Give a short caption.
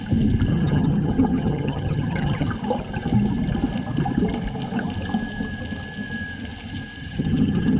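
Scuba diver breathing through an open-circuit regulator underwater.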